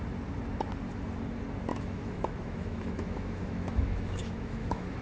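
Tennis balls struck by rackets and bouncing on a hard court: sharp, short pops about every half second to second, six or seven in all, over a steady low hum.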